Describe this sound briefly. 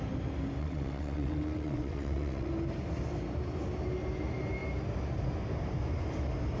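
MTR M-Train metro car pulling out of a station.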